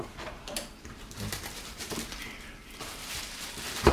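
Knife cutting potatoes on a cutting board: a few irregular knocks of the blade on the board over light rustling, the sharpest knock about four seconds in.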